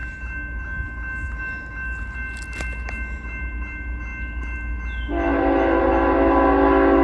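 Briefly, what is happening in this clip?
BNSF diesel freight locomotive's air horn sounding three long blasts as the train approaches a grade crossing, a chord of several tones.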